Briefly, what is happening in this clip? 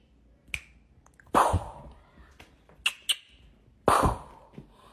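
A person making mouth gunshot noises: quick clicks, mostly in pairs.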